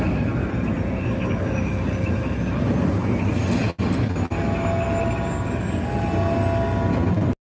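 A loud, deep rumbling film soundtrack played through an arena's sound system, with a few faint steady tones over it. It dips briefly about three and a half seconds in and cuts out for about half a second near the end.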